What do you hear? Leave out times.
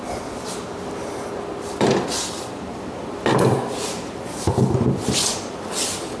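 A cedar folding table being unfolded and set down on a concrete floor: wood rubbing and scraping.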